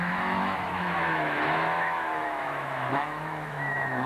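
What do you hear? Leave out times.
Rally car engines, Peugeot 205s among them, revving hard through a tight bend one car after another. The revs drop as each car brakes into the corner and climb again as it accelerates away.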